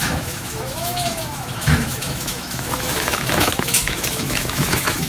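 A pet rabbit at a ceramic hay bowl in its cage, making irregular small clicks, rustles and crunches in the hay, with a soft thump about one and a half seconds in.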